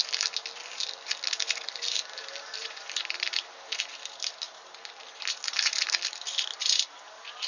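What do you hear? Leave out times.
Brittle sheets of dried Jesmonite crunching and snapping into small terrazzo chips as they are squeezed and broken inside a plastic cup.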